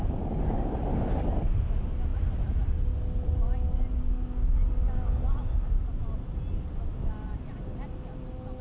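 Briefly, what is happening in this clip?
Outdoor live-camera ambience.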